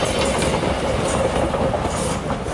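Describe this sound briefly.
A diesel passenger train, an EMD F7A locomotive hauling bi-level coaches, approaching and passing.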